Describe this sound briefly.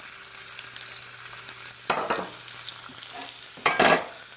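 Lamb knuckles sizzling as they sear in oil in a grill pan: a steady frying hiss.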